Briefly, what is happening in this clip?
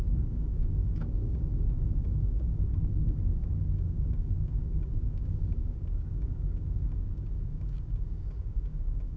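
Car cabin noise while driving slowly: a steady low rumble of engine and tyres on the road.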